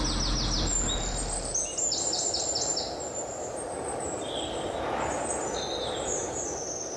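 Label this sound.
vehicle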